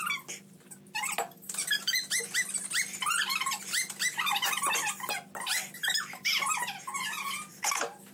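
Small dog whining, with many short, high squeaky cries one after another. A couple of sharp clicks cut in, the loudest near the end.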